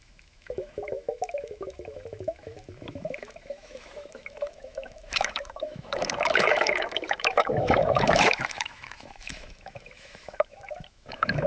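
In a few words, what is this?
bubbles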